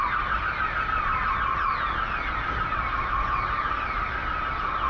Poznan, balcony - annoyed house
a burglar alarm blasting all morning long in one of the houses in the Marysienki housing estate. (sony d50)